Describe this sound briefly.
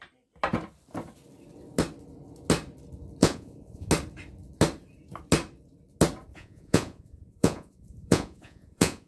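Hand hammer striking red-hot breaker-chisel steel on a small anvil.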